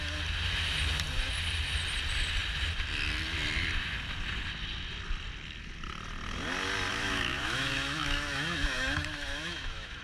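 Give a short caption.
Motocross dirt bike engine revving hard and falling off again and again as it is ridden through the gears, heard from a helmet camera over heavy wind rumble.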